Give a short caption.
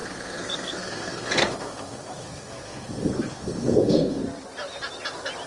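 Leopard lapping water at a waterhole.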